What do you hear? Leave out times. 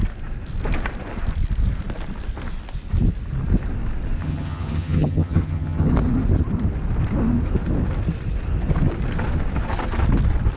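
Wind buffeting the microphone over the hum of a downhill mountain bike's knobby tyres rolling fast on a dirt trail, with repeated knocks and rattles as the bike goes over bumps and ruts.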